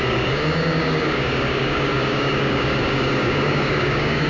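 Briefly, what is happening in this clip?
Syma X5C quadcopter's four small coreless brushed motors and propellers whining loud and close, heard through the drone's own onboard camera. The whine starts abruptly, and its several pitches waver up and down as the throttle changes.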